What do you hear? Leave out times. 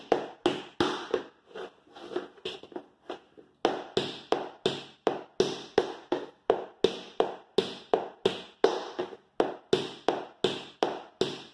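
Metal taps on tap shoes striking a wooden floor, dancing repeated double paradiddles (dig, spank, dig, spank, step, heel) as a fast, even run of sharp clicks.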